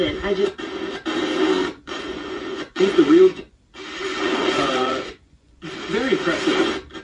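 A man's voice from an FM radio broadcast, played by a Quad FM3 tuner through small computer speakers. The sound drops out to near silence a few times as the dial is turned and the tuner's muting cuts in between stations.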